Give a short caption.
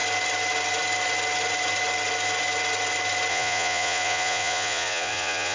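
A 7x14 mini lathe running, its chuck spinning a steel bar.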